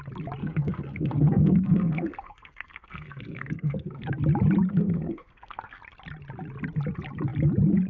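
Water pouring and trickling in repeated surges, each about two to two and a half seconds long, with short pauses between them.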